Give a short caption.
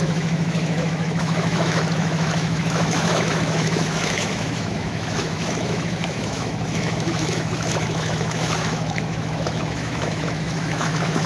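Small bay waves lapping and splashing against shoreline rocks, over a steady low hum.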